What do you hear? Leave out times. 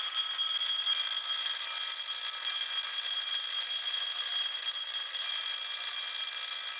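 Autocall electric fire alarm bells ringing steadily, set off from a pull station, with the control panel's trouble bell also ringing.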